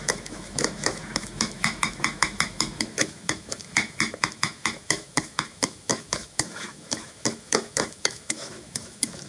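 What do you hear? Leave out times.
Chopsticks clicking against the side of a bowl while stirring rice with ketchup.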